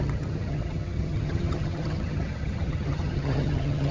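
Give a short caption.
Truck engine running steadily as heard from inside the cab on a rough road.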